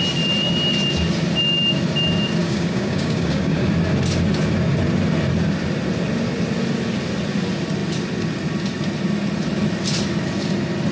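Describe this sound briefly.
Inside a Scania Citywide 12 LF CNG city bus on the move: the gas engine and road noise make a steady drone, with the pitch rising and falling a few times and short rattles and clicks from the fittings.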